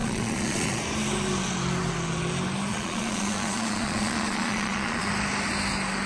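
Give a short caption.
Mud truck engine running hard through a mud pit, its note rising and falling with the throttle over a constant rushing noise.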